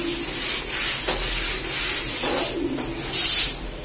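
Eraser rubbing across a whiteboard, with a short, louder hissing marker stroke on the board about three seconds in.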